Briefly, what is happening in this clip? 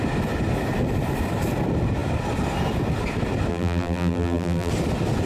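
Steady rumble of a moving passenger train's wheels on the rails, heard from an open carriage window, with clickety-clack over the rail joints as it passes a freight train on the next track.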